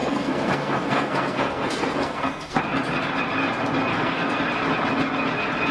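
1897 Whitcomb eight-foot metal planer running on its belt drive, the table traversing under the tool with a steady mechanical running sound. About two and a half seconds in, the sound dips briefly and then changes pitch as the table reverses direction.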